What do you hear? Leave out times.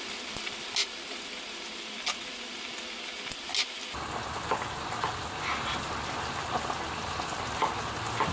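Shakshuka of eggs, tomatoes and peppers frying in a cast-iron pan with a steady sizzle. Sharp clicks and taps come now and then over it, from sausages being unwrapped and sliced with a knife on a wooden board.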